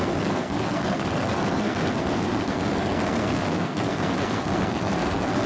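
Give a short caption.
A dense, unbroken barrage of firework rockets (cohetes) going off at close range: continuous crackling and banging, very loud throughout with no pause.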